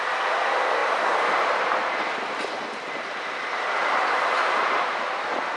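Steady road and wind noise of a car driving slowly, heard from the car's camera, swelling and easing slightly in level.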